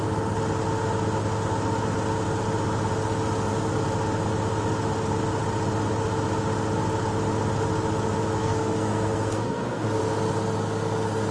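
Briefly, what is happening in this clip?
A bus's engine and air compressor running steadily, heard inside the bus through a grille.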